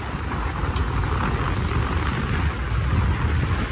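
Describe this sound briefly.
Strong wind buffeting the microphone in a steady low rumble, over the rushing hiss of water along the hull of a sailing yacht under way.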